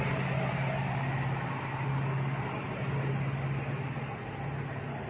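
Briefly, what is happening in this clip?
Convoy of military trucks driving past, engines running and tyres on the road, growing louder as they approach.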